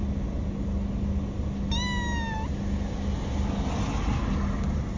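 Kitten giving a single short, high meow about two seconds in, over a steady low hum.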